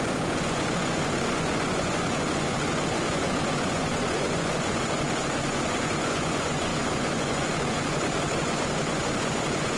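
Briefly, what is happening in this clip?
Quadcopter's electric motors and propellers running steadily, heard from a microphone on board the craft: a dense rushing noise with a low hum and a thin, steady high tone.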